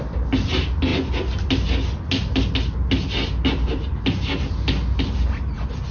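Writing out an equation by hand: an uneven run of short scratches and taps, several a second, over a steady low hum.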